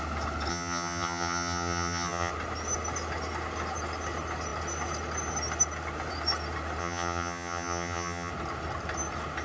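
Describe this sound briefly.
Komatsu crawler bulldozer's diesel engine running steadily under load as the dozer pushes a pile of gravel with its blade.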